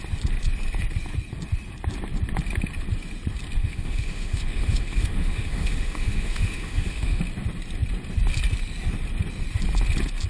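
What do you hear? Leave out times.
Downhill mountain bike descending a rough dry dirt trail. The knobby tyres rumble over the ground while the bike rattles and knocks over rocks and ruts, with wind buffeting the microphone.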